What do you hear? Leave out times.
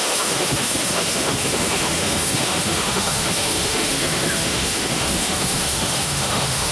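Ex-Victorian Railways J class steam locomotive J515 running with a train, heard from a vehicle driving alongside as a steady, loud hiss.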